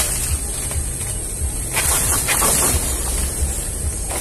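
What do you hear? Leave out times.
Banana leaves rustling in several short swishes as a long bamboo pole is worked up among them to reach a banana bunch, over a steady high-pitched hiss.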